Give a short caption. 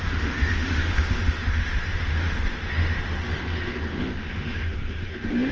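Dirt bike engine revving up and down as the rider accelerates and lets off.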